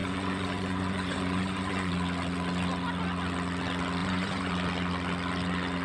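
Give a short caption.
Nissan TD27 four-cylinder diesel engine driving a wooden river boat under way at speed.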